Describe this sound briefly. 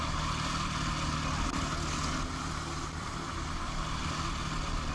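Piper PA-28 light aircraft's piston engine and propeller running steadily at low power as it taxis on grass.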